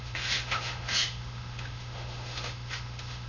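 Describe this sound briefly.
Brown paper shopping-bag strips being handled and rubbed flat onto glued cardboard by hand: a series of short, irregular dry rustling strokes.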